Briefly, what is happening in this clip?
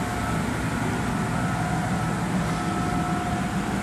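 Steady mechanical hum and hiss.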